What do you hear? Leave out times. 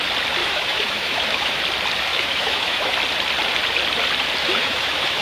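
Shallow river water rushing steadily over a stony riffle close by.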